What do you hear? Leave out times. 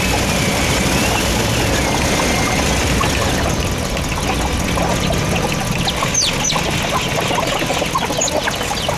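Chickens clucking and calling, with short rising-and-falling calls that come and go several times, and a few sharp clicks.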